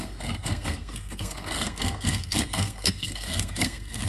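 Halved orange being twisted back and forth on a plastic hand citrus reamer, giving a run of short, rhythmic scraping and squelching strokes, a few a second, as the juice is pressed out.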